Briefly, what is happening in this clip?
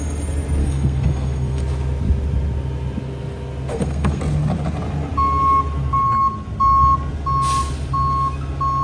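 Heil rear-loader garbage truck's natural-gas engine running while the truck backs up.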